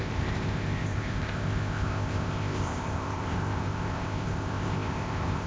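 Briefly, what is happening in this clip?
Steady cabin noise inside a 2009 Bentley Flying Spur cruising at about 55 mph: a low drone from the twin-turbo W12 engine at around 2,000 rpm, mixed with tyre and road noise.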